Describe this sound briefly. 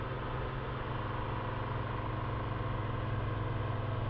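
Diesel engine of a small on-track railroad maintenance-of-way machine idling.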